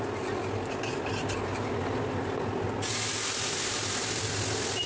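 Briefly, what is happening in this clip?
Metal spatula scraping and tapping on a nonstick pan as a chilla is worked loose and lifted.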